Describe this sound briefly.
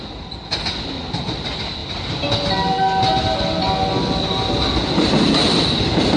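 Electric commuter train coming in along the platform, its rumble growing steadily louder as it nears.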